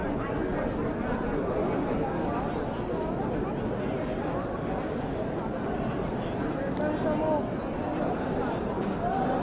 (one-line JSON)
{"title": "night streets, Venice - night walk", "date": "2015-05-06 22:46:00", "description": "spring night, people talking, stony streets, walking ...", "latitude": "45.43", "longitude": "12.33", "altitude": "6", "timezone": "Europe/Rome"}